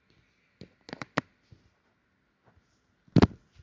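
Handling noise of a clip-on microphone being fiddled with in the fingers: a few sharp clicks and rubs about a second in, and one louder short scrape about three and a half seconds in.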